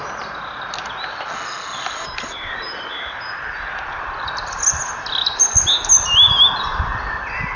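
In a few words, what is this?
birds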